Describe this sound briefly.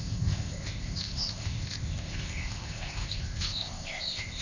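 Steady high-pitched insect drone of crickets or cicadas.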